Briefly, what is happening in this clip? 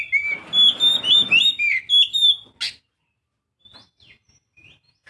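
Young oriental magpie-robin singing.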